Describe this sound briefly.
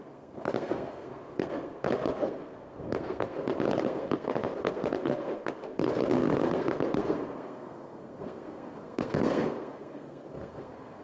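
Aerial firework shells bursting in quick volleys.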